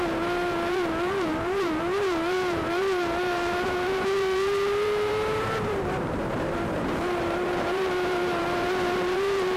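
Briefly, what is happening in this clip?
A race car's engine running hard at high revs.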